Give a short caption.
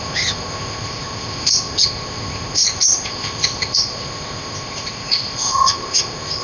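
Lovebirds chirping.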